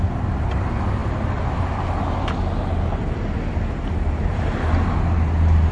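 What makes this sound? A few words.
road traffic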